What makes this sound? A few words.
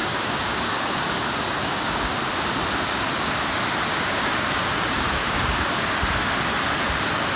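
waterfall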